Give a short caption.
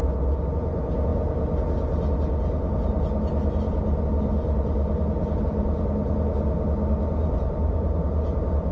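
ÖBB diesel railcar running, heard from the driver's cab: a steady engine drone with several held tones over a low rumble.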